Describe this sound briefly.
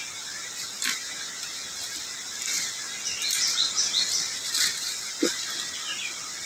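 Footsteps through leaf litter and forest undergrowth.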